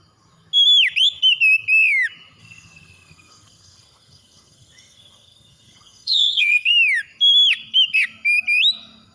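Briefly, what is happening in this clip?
Oriental magpie-robin singing.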